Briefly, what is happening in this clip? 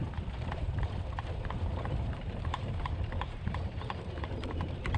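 A horse's hooves clip-clopping at a trot on wet asphalt as it pulls a buggy just ahead, a steady run of sharp hoof strikes. Wind rumbles on the microphone underneath.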